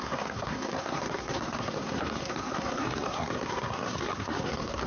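Hail falling, a dense steady patter of small ice pellets striking.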